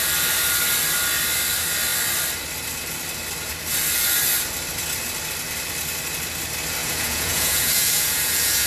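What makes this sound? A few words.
bench grinder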